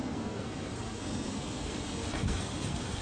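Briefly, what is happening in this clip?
Steady low outdoor background rumble.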